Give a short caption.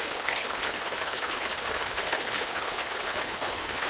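Steady rain falling: a soft, even hiss with a few scattered drop ticks.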